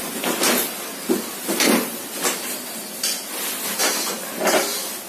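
Irregular soft rustles and bumps of people moving on a bed, with hands then rubbing through the hair and scalp in a head massage. The loudest rustle comes about one and a half seconds in.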